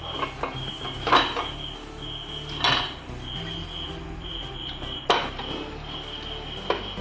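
Metal slotted spatula clinking against a kadai as spring rolls are turned in frying oil: a few sharp clinks spaced a second or two apart.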